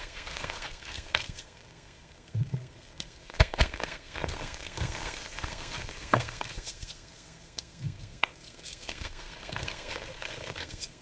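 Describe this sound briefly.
Wet reformed gym chalk crushed and crumbled by hand into water, sizzling and crackling throughout.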